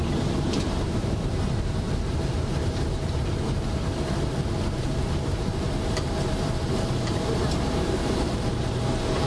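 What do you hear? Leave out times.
Boeing 767-400ER landing rollout heard from inside the cabin: a loud, steady rumble of the engines and the wheels on the runway as the airliner slows with its spoilers raised.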